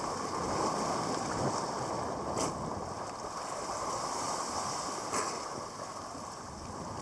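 Sea water sloshing and lapping right at the microphone, which is held at the waterline, with two sharp knocks about two and a half and five and a half seconds in.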